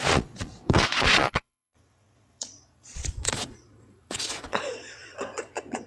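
Handling noise from a phone being picked up and moved: scattered knocks, clicks and rustling. The sound cuts out completely for about a second near the middle, and a low steady hum runs underneath after that.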